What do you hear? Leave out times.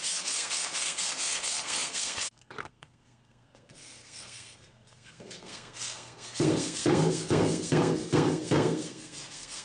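Hand block sanding of FeatherFill G2 polyester primer on car body panels.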